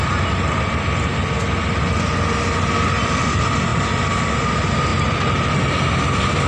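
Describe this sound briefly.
An engine running steadily: a constant low drone with a steady whine above it.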